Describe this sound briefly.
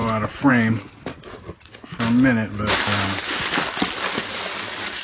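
Cardboard shipping box opened by hand: packing tape torn and peeled, flaps scraping and clicking.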